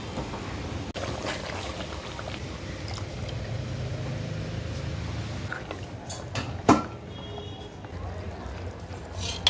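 Broth being poured into a steel cooking pot of mutton curry and stirred with a wooden spatula: liquid pouring and sloshing. A sharp knock about seven seconds in and another near the end.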